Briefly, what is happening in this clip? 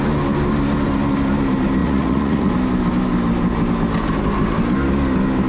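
Two-stroke single-cylinder engine of a 1989 Kawasaki B1 motorcycle running under way.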